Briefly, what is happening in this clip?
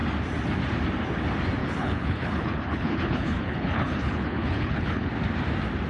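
Twin EMD WDG-4 and WDG-4D diesel locomotives, 16-cylinder two-stroke engines, working hard up a gradient as they pass, their engine drone dropping in pitch.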